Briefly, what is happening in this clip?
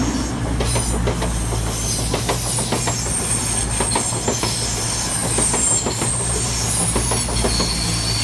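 Class 220 Voyager diesel-electric multiple unit passing close by: a steady low diesel drone, with many sharp clicks of wheels over rail joints and a high-pitched wheel squeal.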